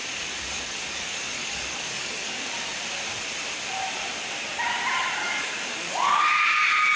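Waterfall rushing steadily. Near the end a loud, held high note starts over the rush of water.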